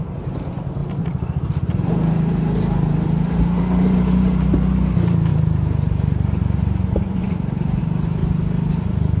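Low, steady rumble of a motorcycle being ridden, its engine mixed with wind buffeting the microphone. It gets louder about one and a half seconds in and shifts again a few seconds later.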